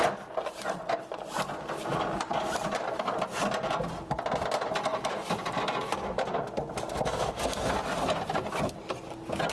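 A cable fishing tool's tape being pulled back down through a wooden bookshelf cabinet, dragging an electrical cable with it: continuous scraping and rattling with many small clicks as the tape and cable rub along the wood.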